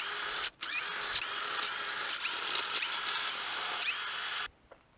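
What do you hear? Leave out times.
Cordless drill spinning out loosened crankshaft main bearing cap bolts. A couple of short trigger blips come first.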